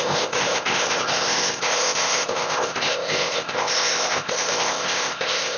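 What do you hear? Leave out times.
MIG welding arc crackling and sputtering in short runs with many brief breaks.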